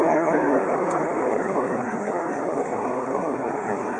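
Steady rushing of the Bellagio fountain's water and spray falling back onto the lake.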